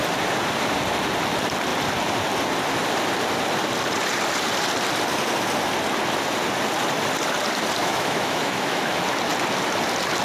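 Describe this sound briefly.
Rushing water of a fast, turbulent river, running steadily and swelling a little louder a few times.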